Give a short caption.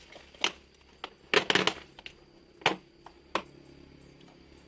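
Hand pruning shears snipping through roots under a pot, with crackling of roots, soil and the brittle cracked plastic pot.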